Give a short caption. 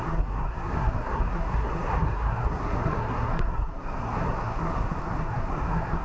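Steady road and engine noise of a car driving at speed, heard from inside the cabin through the dashcam's microphone.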